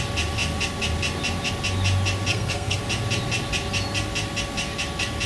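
Handheld 3D pen's filament feed motor running, a faint quick ticking about five times a second over a thin steady whine, as it pushes ABS filament into the seam to weld it. A brief rustle near the end.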